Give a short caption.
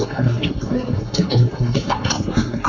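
A person chewing fried food close to the microphone.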